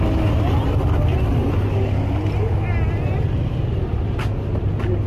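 A vehicle engine idling with a steady low rumble that eases slightly, under faint background voices. A few sharp clicks come in the second half.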